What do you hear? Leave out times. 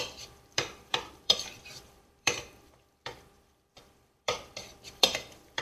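A metal spoon stirring salt into crumbly ricotta curds in a ceramic bowl, clinking and scraping against the bowl in quick, irregular runs of strokes with short pauses between them.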